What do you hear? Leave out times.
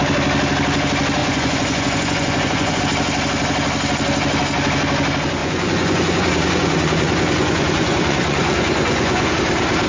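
Band sawmill's engine running steadily.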